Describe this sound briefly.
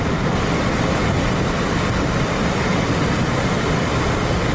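Freight train of covered hopper cars rolling past on the rails, a steady, unbroken rumble.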